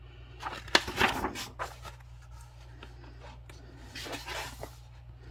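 Paper pages of a coloring book being turned: a rustle with a sharp snap about a second in, and a second rustle about four seconds in, over a faint steady low hum.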